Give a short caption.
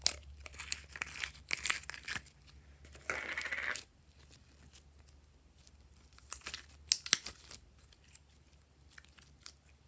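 Hands handling and opening plastic slime packaging: scattered sharp clicks and taps.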